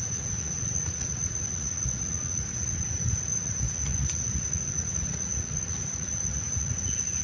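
Steady high-pitched insect trill over a low rumble, with a few faint clicks.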